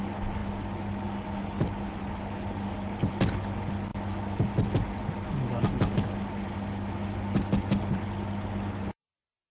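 A steady low electrical-sounding hum with scattered sharp clicks, some in quick pairs and triples, cutting off suddenly near the end.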